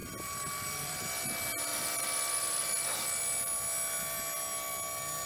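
Hydraulic pump of a mini truck's dump-bed lift running with a steady whine, cutting off abruptly near the end.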